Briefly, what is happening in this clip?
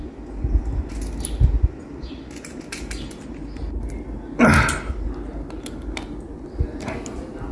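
Small metallic clicks and clinks from a socket and extension bar being turned by hand to drive the screws of a stainless-steel ceiling pad eye.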